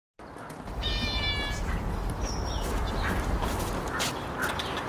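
A cat meowing once, about a second in, a short call held on one pitch, over a steady low background rumble.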